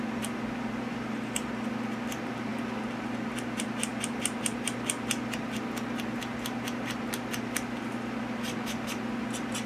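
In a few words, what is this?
knife scraping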